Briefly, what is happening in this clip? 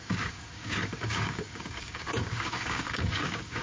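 Handling sounds of a porcelain teapot and its lid: scattered clinks and knocks among bumps and rustles.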